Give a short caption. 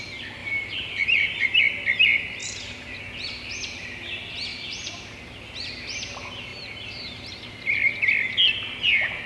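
Songbirds singing.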